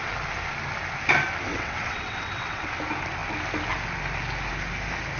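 Mint leaves, dried red chillies and garlic sizzling steadily in oil in a nonstick pan as they are stirred with a wooden spatula, with one short knock about one and a half seconds in.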